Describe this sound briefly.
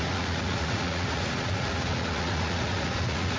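Airbus A320 engine dry-cranking on its air starter, with no fuel or ignition, heard from inside the cockpit.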